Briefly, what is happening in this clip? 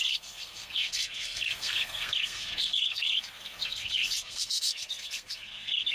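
Budgerigar chattering and warbling without a break, a busy stream of chirps, squeaks and harsher squawks.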